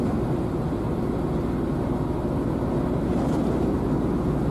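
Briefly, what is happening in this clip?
Steady low rumble of a small coastal tank ship's diesel engine as it motors past.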